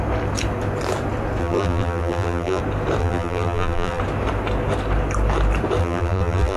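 Close-miked eating: moist chewing with scattered crunchy clicks. A slice of raw cucumber is lifted and bitten, with the crunches clustering in the latter half.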